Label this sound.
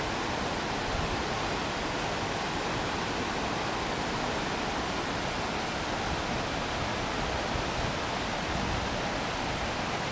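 stream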